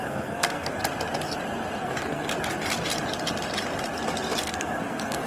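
Gas burner of a Planet X Jobsworth X2 canister stove running with a steady hiss, heating its pot of water. A run of light clicks and taps sits over it from about half a second in to about two-thirds through.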